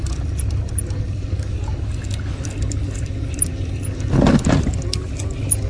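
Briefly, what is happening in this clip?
Knocks and clicks from fishing tackle being handled in a boat over a steady low rumble.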